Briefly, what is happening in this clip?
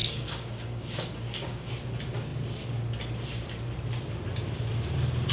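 Close-up eating sounds of roast whole pig (lechon): wet lip smacks, chewing and small sticky clicks as meat is bitten and pulled apart by hand, scattered irregularly over a steady low hum.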